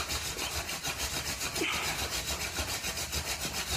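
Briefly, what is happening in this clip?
Burdock hand-drill spindle spun back and forth between the palms into a willow hearth board, making a friction fire: a fast, even rhythm of wood rubbing on wood.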